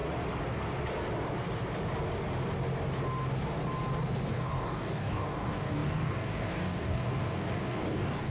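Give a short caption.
The supercharged V8 engines of a modified pulling tractor idle loudly and steadily.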